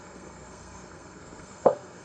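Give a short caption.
A few computer keyboard keystrokes, short sharp clicks.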